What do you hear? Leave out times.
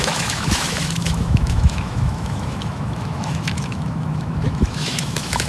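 Water splashing and trickling as a black Labrador retriever swims and wades through shallow water on a retrieve.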